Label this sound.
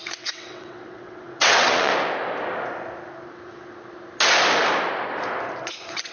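pistol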